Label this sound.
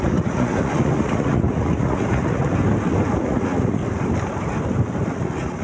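motorcycle wind noise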